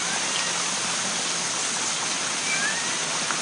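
Steady wash of running water from storm runoff, with a faint steady high-pitched whine and a few faint short chirps over it.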